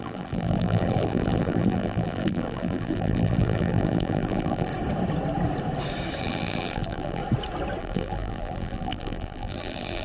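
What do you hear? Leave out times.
Underwater sound heard through a GoPro housing.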